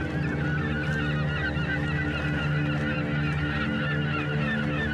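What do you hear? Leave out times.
A large flock of waterfowl calling all at once: a dense, unbroken chorus of short, overlapping honking calls. A steady low drone of held tones runs underneath.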